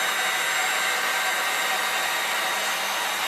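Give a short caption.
A handheld hot-air blower blowing across wet epoxy resin.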